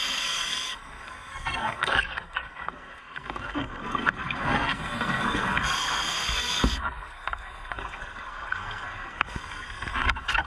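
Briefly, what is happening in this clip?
Scuba diver breathing through a regulator underwater.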